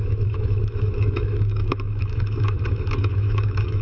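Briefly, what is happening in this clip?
Mountain bike rolling fast over a dirt fire road: a steady rush of wind on the microphone and tyre noise, with frequent small rattles and clicks from the bike and gravel.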